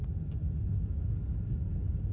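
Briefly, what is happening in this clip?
Boeing 777 on short final heard from inside the passenger cabin: a steady low rumble of engines and airflow.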